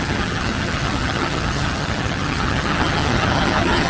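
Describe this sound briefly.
Road traffic on a wet city street.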